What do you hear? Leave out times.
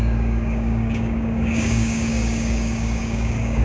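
Hankyu 8300 series electric train heard from inside the front car while standing still.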